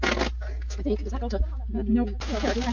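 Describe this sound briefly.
Low, indistinct talk between two people, with light rustling and knocks of toys and bags being handled and sorted.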